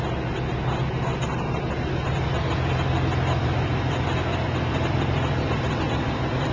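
Canal tour boat's engine running steadily under way, a loud low drone with a fast even throb.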